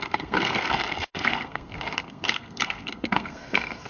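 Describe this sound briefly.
Snail shells clattering and scraping against each other and the metal wok as they are stirred with a spatula: a dense run of small clicks and rattles.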